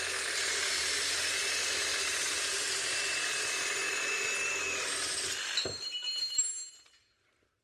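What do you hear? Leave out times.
A few clicks and knocks of tools being handled.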